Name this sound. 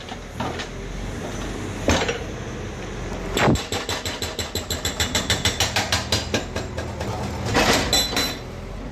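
hydraulic breaker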